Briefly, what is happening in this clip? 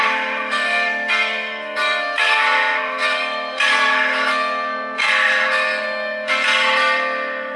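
Full peal of four bronze church bells cast in Gescher, hanging still and struck rather than swung. A steady run of strokes from the different bells, each one ringing on under the next.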